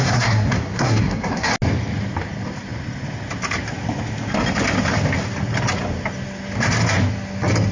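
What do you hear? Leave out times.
Mercedes Econic refuse truck running with a steady hum of engine and hydraulics while its Geesinknorba Combi-split lifters raise and tip wheelie bins into the hopper.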